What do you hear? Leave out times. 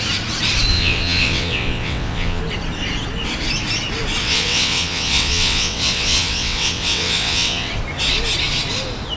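Several birds chirping and singing together: bursts of rapid high chirps and trills.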